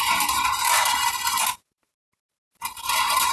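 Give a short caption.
Steel balls rolling and clinking along the bent-wire track and spiral lift of a homemade marble-run machine: a light metallic rattle of small clicks.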